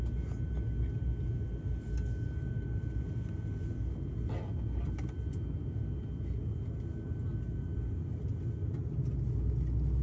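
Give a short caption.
Cabin noise of an ATR 72-600 taxiing, its Pratt & Whitney PW127 turboprops running: a steady low rumble.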